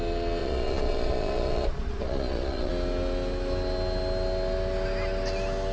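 The electric roof pump of a Daihatsu Copen's power-folding hard top runs with a steady whine as the roof goes down. It stops briefly about two seconds in, then starts again at a slightly different pitch as the mechanism moves on to its next stage.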